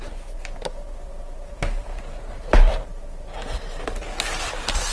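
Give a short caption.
Handling of a toy car and drinking glasses on a tabletop.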